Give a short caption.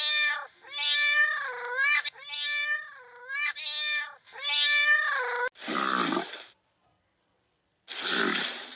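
Kittens meowing: five high meows in a row. Before them comes a steady hiss laced with quick falling whistles, and after them three short, harsh animal calls with gaps between.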